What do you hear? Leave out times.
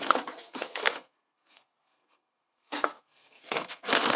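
Kraft-paper mailer envelope being opened and handled by hand: bursts of loud crinkling paper.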